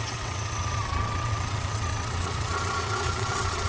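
Freshly rebuilt Volkswagen Golf Mk2 petrol four-cylinder engine idling steadily just after starting, still on break-in, with a thin steady whine over the idle. The owner hears a valve or hydraulic lifter sticking somewhere in the middle of the head.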